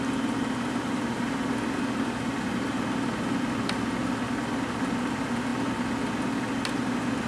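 A steady low hum throughout, with two short light clicks about three and a half and six and a half seconds in: keys being pressed on a laptop keyboard.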